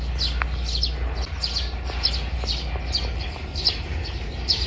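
A small bird chirping repeatedly, short falling high notes about two a second, over a low steady rumble.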